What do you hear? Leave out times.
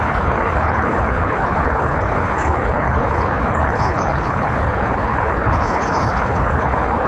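Small songbirds chirping faintly, a handful of short high calls scattered over a steady rushing background noise.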